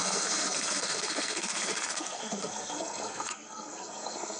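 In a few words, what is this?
ambience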